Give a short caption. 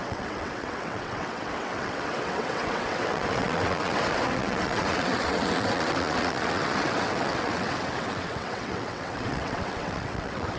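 Small sea waves washing in over dark shoreline rocks and draining back.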